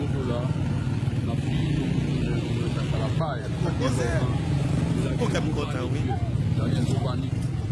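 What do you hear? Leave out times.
Street sound: heavy truck and motorcycle engines running steadily, with a hubbub of people's voices over them.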